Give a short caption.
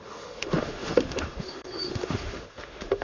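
Irregular knocks, crunches and scrapes of loose stones under an adventure motorcycle's tyres on a rocky dirt track.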